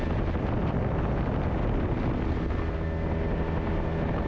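Motorboat engine running steadily at speed, with a constant engine drone and whine and wind buffeting the microphone. It starts abruptly at a cut.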